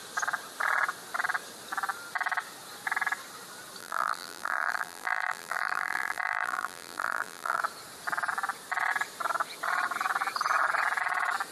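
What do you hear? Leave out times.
A chorus of frogs calling.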